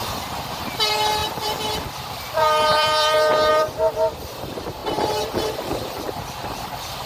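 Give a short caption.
Train running on the track, a steady rumble of wheels on rail with clickety-clack, heard from an open coach window.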